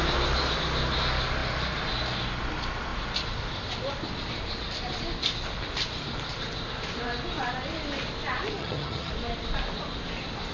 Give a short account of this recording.
Walking in a small alley, Traffic Sound, Bird calls, Hot weather, Air conditioning, sound